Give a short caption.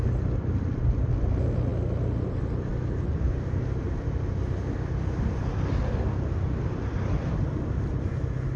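Motorbike engine running steadily under way, with road and air noise, heard from on the moving bike.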